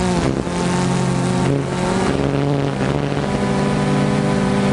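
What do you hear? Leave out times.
Motors and propellers of a small radio-controlled aircraft heard from its onboard camera: a steady buzzing whine whose pitch rises and falls as the throttle changes.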